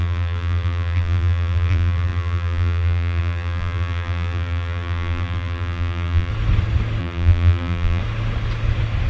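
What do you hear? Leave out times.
Suzuki motorcycle riding along with its engine running steadily, heard as a constant low hum under an even rush of wind on the camera.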